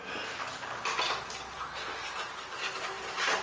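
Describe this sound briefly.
Handling noises at a workbench: scattered rustles of a small cardboard box being turned over and opened, with a few light knocks as items are set down.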